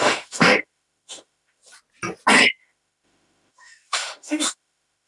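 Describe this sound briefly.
Short, forceful exhalations and shouts (kiai) from karate students performing the Sanseru kata over a Zoom call. They come as about eight sharp bursts.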